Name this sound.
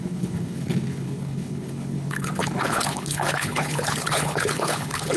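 water splashing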